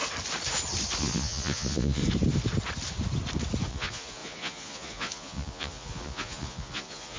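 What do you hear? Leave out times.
Footsteps of a person walking across grass, a steady run of soft short steps.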